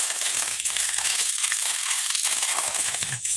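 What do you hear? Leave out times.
The foil wrapper of a 2018 Stadium Club baseball card pack being torn open and crinkled by hand.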